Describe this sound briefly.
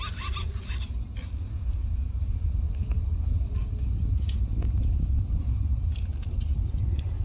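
Wind buffeting the microphone, a steady low rumble, with a few faint ticks over it.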